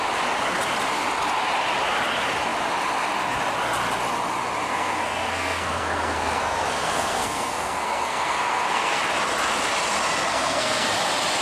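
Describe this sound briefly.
Double-deck TGV Duplex high-speed train passing at speed.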